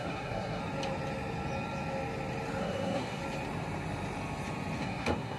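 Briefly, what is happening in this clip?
JCB 3DX backhoe loader running steadily with a high, constant whine, its bucket digging and scraping into sandy soil with occasional sharp knocks.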